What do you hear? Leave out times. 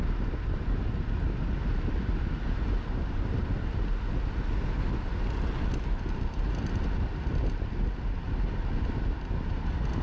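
Steady wind rumble on a bicycle-mounted camera's microphone at about 50–58 km/h, mixed with road traffic noise.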